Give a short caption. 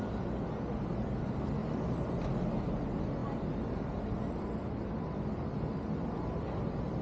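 Street traffic in a city: a steady, low rumble of passing vehicles.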